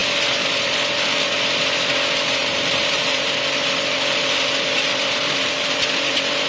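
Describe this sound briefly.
Challenger ultralight's liquid-cooled engine and pusher propeller running steadily at taxi power, holding an even pitch with no change in speed.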